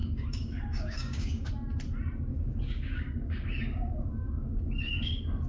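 Cockatiel chirping and chattering in short broken calls with a few sharp clicks, and a brief whistled note near the end, over a steady low background hum.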